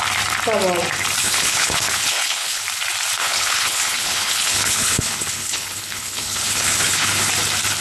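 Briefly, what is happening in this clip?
Hot coconut oil sizzling and crackling in a clay pot with a tempering of mustard seeds, curry leaves, dried red chillies and green chilli.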